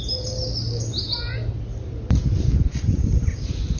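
Small songbirds singing in woodland, quick repeated high chirping phrases in the first second and a half. A low rumble of outdoor noise follows from about two seconds in, with a faint click at its start.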